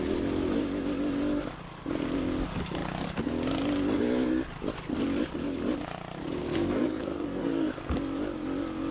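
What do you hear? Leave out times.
Trials motorcycle engine running under the rider's throttle, pulling in bursts that cut back for a moment many times over.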